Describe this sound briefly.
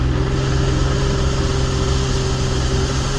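Sea-Doo jet ski's Rotax two-stroke twin engine picking up speed.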